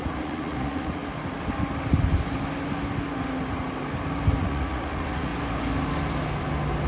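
Concrete mixer truck's diesel engine running at low speed with a steady low hum as the truck rolls slowly forward. There are a couple of brief low thumps, about a third of the way in and again near the middle.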